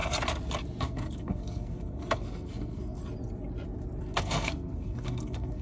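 Eating sounds in a parked car: scattered clicks and scrapes from handling a takeout food box and plastic fork, with chewing, over the steady low hum of the car's air conditioning.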